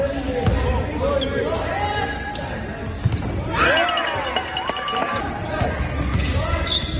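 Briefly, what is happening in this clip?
Basketball game sound in a gym: many short sneaker squeaks on the wooden court, a basketball bouncing, and voices of players and spectators.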